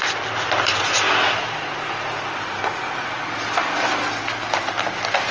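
Paper and tissue packaging being handled: a paper card moved aside and the tissue wrap over a boxed keyboard lifted, giving a series of sharp crinkles and taps, clustered in the first second and again about four to five and a half seconds in.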